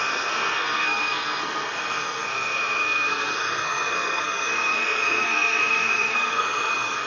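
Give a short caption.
Heat gun's fan motor running with a hiss of air blowing into a rubber glove.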